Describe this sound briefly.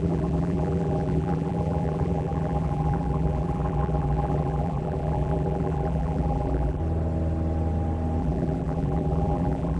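Cessna 172M's Lycoming O-320 four-cylinder engine and two-blade McCauley propeller running steadily in flight: a loud, even drone that holds one pitch with no change in power.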